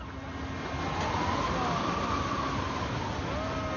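A vertical-loop fairground ride running with its train of riders going round the ring: a rush of noise that swells about a second in, with a long whine that rises and then falls.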